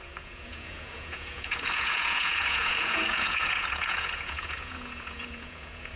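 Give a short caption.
CAT 320E excavator's diesel engine running at a steady hum while it moves stone, with stones clattering.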